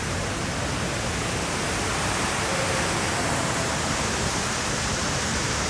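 Steady, even rushing noise of outdoor ambience, with no clear single source standing out.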